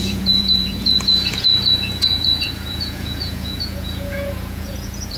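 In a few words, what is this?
static noise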